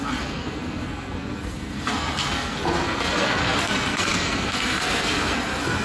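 Ice hockey skates scraping and carving on the ice, with several sharp clacks of sticks and puck through the middle.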